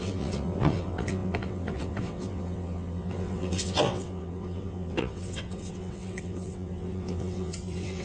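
A spatula clicking and knocking against a nonstick frying pan as oil is spread around it. There are a few sharp knocks, the loudest about three and a half seconds in, with lighter ticks between them, over a steady low hum.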